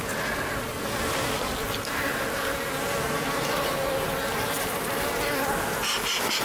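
Honey bees buzzing at an open hive, a faint steady hum. About five and a half seconds in, a quick run of short puffs begins, about three or four a second: the bellows of a bee smoker being pumped over the frames.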